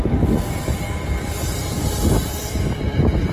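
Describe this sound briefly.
NJ Transit single-level passenger coaches rolling past, their wheels rumbling steadily on the rails.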